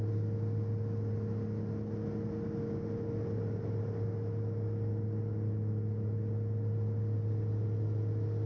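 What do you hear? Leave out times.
Steady drone of a turboprop airliner in flight heard from inside the cabin: a strong low propeller hum with a few steady higher tones above it, over a constant rush of engine and air noise.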